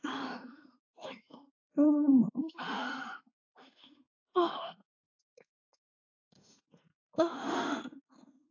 Speech > Solo speech
Sexy Persian female moaning while having sex